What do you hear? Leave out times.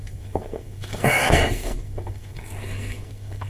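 A man drinking beer from a can: small gulps and mouth clicks.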